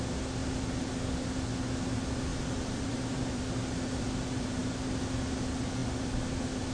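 Steady background hum and hiss that does not change, with a constant low tone under it.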